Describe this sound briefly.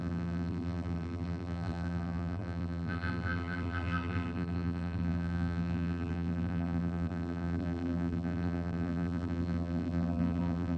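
Steady low rumble of distant city traffic heard from high up.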